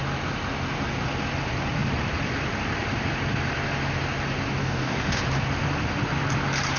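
Truck-mounted crane's engine running steadily with a low hum, while it lowers a rooftop AC unit. A few short high clicks come a little past halfway and again near the end.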